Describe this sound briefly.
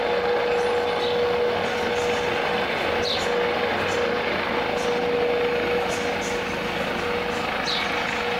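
Police helicopter flying overhead.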